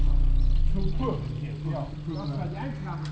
bourscheid, schlasswee, traffic
At the small towns main street in the morning time. Two bicycle riders coming up the hill and stop to meet and talk in local dialect. Meanwhile a passenger and some cars passing by.
Project - Klangraum Our - topographic field recordings, sound objects and social ambiences